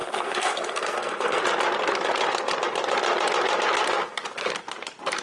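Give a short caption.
A plastic zip-lock freezer bag crinkling as marinated chicken pieces and sauce are poured out of it into a stainless steel pot insert.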